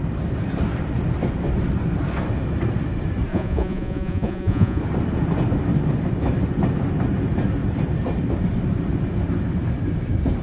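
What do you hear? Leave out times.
Freight train of sliding-wall covered wagons rolling past close by, a loud steady rumble of wheels on rail with scattered clicks.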